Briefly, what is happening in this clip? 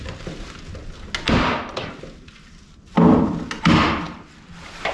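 Staple gun firing staples through plastic sheeting into wood, about five sharp snaps at uneven intervals. The plastic sheeting crinkles between the shots.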